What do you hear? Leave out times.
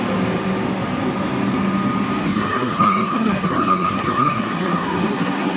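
Comeng electric suburban train standing at the platform with a steady hum.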